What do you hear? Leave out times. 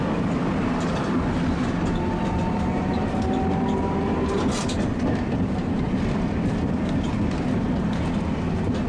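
Tosaden streetcar running along its rails with a steady low rumble.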